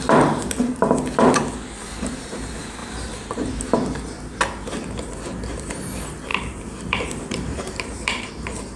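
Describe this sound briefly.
Hand screwdriver turning a long screw into a wooden block, with scattered clicks and light knocks of the tool, screw and wood.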